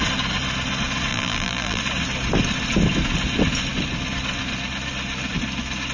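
Kubota 21 hp mini tractor's diesel engine running steadily while pulling a rotavator through the soil, with a few brief thumps about two and a half seconds in.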